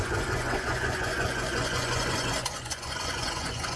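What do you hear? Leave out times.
Motor-driven meat grinder running steadily as its auger forces soft banana through the cutting plate.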